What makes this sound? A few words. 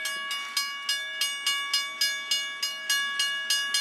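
crossing bell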